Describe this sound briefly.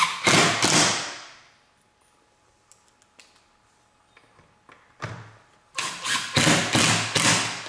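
Cordless Makita 18V driver driving screws through the Kreg K5 jig's plastic side wing into a plywood base.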